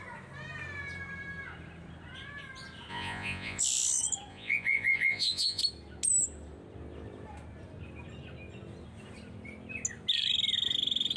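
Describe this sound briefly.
Caged punglor thrush singing in loud bursts of high-pitched rapid trills and slurred whistled notes, about seven phrases with short pauses between them.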